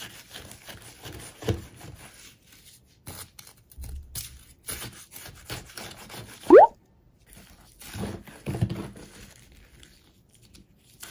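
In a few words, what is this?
spoon scraping ice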